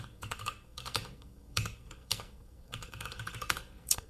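Computer keyboard typing: a faint run of quick, irregular keystrokes.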